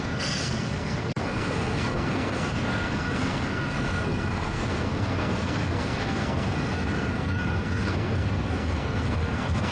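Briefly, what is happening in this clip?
A freight train's autorack and double-stack container cars roll past on the rails with a steady rumble and clatter of wheels.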